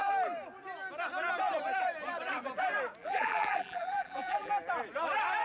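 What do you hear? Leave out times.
Voices shouting and calling out on and beside a rugby pitch, several overlapping, with only brief pauses.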